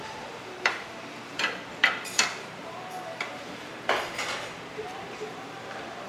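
Dishes and metal utensils clinking and clattering: about five sharp knocks with a short ring, bunched between about a half and four seconds in.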